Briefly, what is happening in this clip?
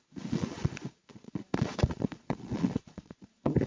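Handling noise: a camera's microphone rubbing and bumping against clothing, giving irregular bursts of rustling with knocks and clicks.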